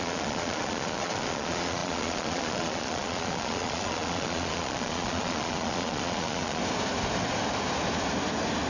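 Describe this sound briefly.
Flowing water rushing steadily, from a stream running open and unfrozen.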